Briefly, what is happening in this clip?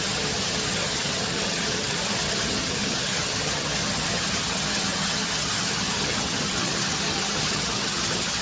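Steady, even hiss of water: fine mist spraying from garden misting nozzles and water falling over a small rock waterfall, with a faint low hum underneath.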